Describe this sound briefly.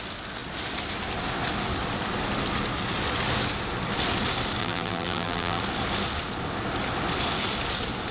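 A heavy hailstorm: a dense, steady clatter of hailstones falling with gusting wind, growing louder and softer in waves.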